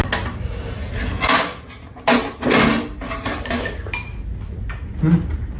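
Metal spoons and chopsticks clinking and scraping against bowls as two people eat, a scattered run of sharp clinks of uneven loudness.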